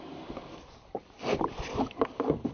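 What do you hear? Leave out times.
Plastic sit-on-top kayak and paddle knocking, scraping and splashing in the shallows as the paddler settles in and pushes off.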